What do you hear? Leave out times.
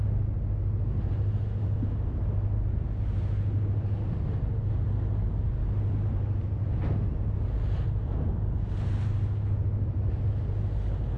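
A boat's engine drones steadily under a constant rush of water and wind.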